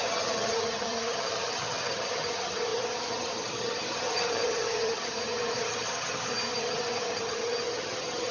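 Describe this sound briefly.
Electrolux Powerlite Z2255 1700 W bagged upright vacuum cleaner running as it is pushed back and forth over carpet: a loud, steady rush of air under a high whine from its budget 'screamer' motor, which has little sound insulation. The pitch dips slightly now and then as the machine is moved.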